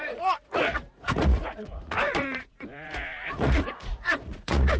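Fight sound: heavy thuds of punches and blows landing, several in quick succession, mixed with fighters' shouts and grunts.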